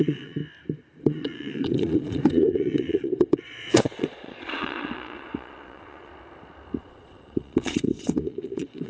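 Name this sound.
shotgun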